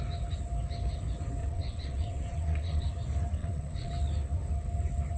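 Small birds chirping, many short high chirps coming irregularly, over a steady low rumble and a thin, steady high-pitched hum.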